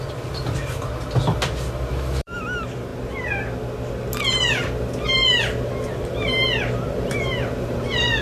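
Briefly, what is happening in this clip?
Newborn kittens mewing.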